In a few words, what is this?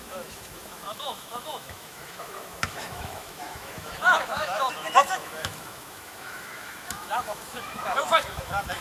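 players shouting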